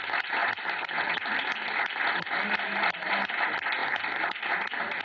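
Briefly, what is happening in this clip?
Audience applauding: a steady rush of many overlapping hand claps.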